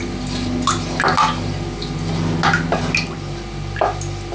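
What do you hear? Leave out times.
Wooden spoon stirring agar powder into water in a stainless steel pot: watery splashing and a series of sharp knocks and clicks as the spoon strikes the pot.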